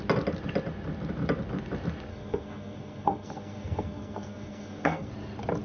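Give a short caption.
Kitchen utensils and containers clinking and clattering in scattered knocks.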